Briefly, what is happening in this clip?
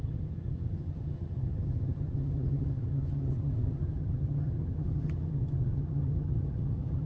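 Steady low rumble of a moving car heard from inside the cabin.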